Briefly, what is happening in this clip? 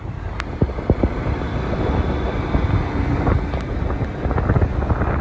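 Bajaj Pulsar 220F motorcycle riding through heavy rain: wind buffets the microphone over a steady low rumble of engine and wet-road noise.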